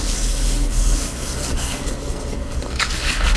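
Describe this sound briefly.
A hand rubbing steadily over a folded sheet of plain computer printer paper, spreading and squishing ink along the inside of the fold to make an inkblot.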